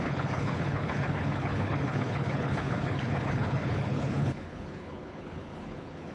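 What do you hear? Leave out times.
Caterpillar 345B L hydraulic excavator's diesel engine running steadily under load, loud, with a heavy low drone.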